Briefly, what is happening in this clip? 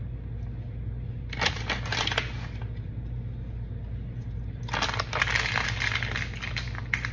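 Steady low hum of a kitchen, broken by scattered rustles, clicks and knocks of someone moving about and handling things.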